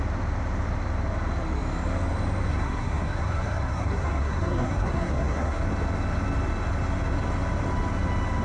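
Diesel engine of a large drilling rig running steadily, a constant low drone.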